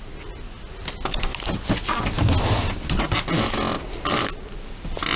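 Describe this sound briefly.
Slippers scuffing on carpet as someone walks, mixed with rustling from the handheld camera.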